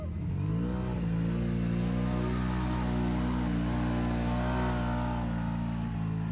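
Side-by-side UTV engine revving up about half a second in, then running steadily under load as the vehicle drives through a shallow creek, with water splashing around its tyres.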